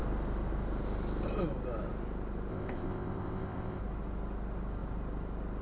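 Congested street traffic: a steady low rumble of idling engines. A short voice-like call comes about a second in.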